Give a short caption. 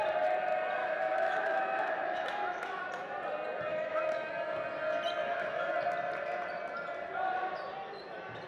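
A basketball being dribbled on a hardwood gym floor, with repeated bounces under the chatter and shouts of a crowd of spectators and players.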